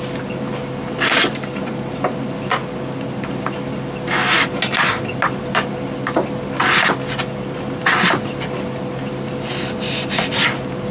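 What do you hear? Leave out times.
Chef's knife slicing yellow potatoes on a plastic cutting board.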